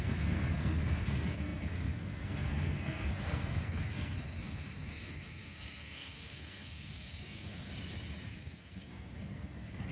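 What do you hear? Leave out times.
Freight train of covered hopper cars rolling past close by: a steady low rumble of steel wheels on the rails.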